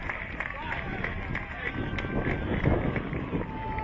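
Footballers shouting to each other on a grass pitch, with wind rumbling on the microphone and a few sharp knocks. One call is held briefly near the end.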